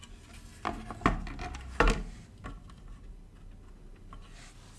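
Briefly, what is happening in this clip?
Small handling sounds of circuit-board work on a wooden bench: scattered light clicks and taps of a printed circuit board and an axial capacitor being handled.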